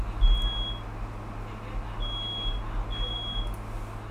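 Smoke alarm beeping a high, steady tone in groups of half-second beeps with pauses between, set off by smoke from fireworks, with a low thump about half a second in.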